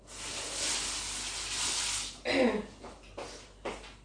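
Water running from a tap for about two seconds, then shutting off abruptly, followed by a short vocal sound.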